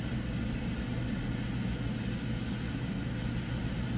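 Car engine idling, heard from inside the cabin as a steady low hum.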